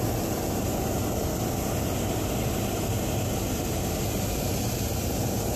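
Hot air balloon's propane burner firing one long, loud, steady blast.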